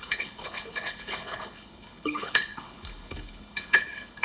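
Knife and fork scraping and clinking on plates as beef is cut and eaten, a run of small clicks with a few sharper clinks, the loudest about four seconds in.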